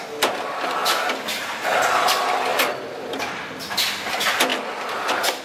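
Automatic power-strip assembly machine running at its spot-welding station: many sharp irregular clicks and clacks of the machine's moving parts, with stretches of rushing noise.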